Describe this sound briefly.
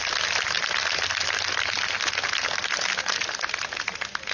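Audience applauding.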